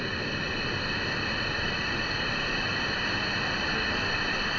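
Steady rushing of a waterfall cascading into a plunge pool, a constant even roar of white water.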